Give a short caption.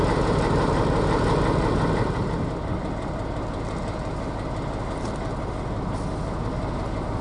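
SU46 diesel locomotive idling with a steady low engine throb.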